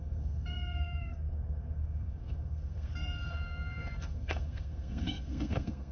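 A black-and-white cat meowing twice, two drawn-out, even-pitched meows about two seconds apart, the second a little longer. A sharp click comes just before the end, over a steady low rumble.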